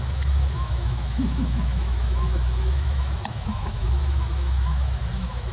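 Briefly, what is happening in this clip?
Insects buzzing steadily.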